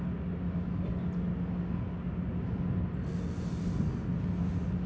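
Steady low drone of the cruise ship Adventure of the Seas' machinery heard from the open deck, one low tone over a noisy hum, with a brief hiss about three seconds in.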